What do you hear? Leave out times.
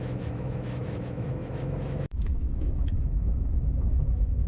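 Porsche 911 Dakar's twin-turbo flat-six running at a steady note while the car drives the quarry course.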